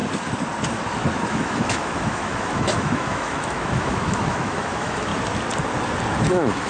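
Steady noise of road traffic from passing cars, with a few faint clicks.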